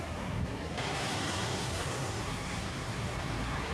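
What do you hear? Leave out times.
Street traffic on a slush-covered road: car tyres hissing through wet slush over a low engine rumble.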